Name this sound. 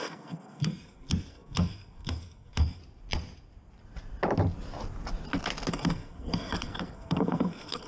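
pry bar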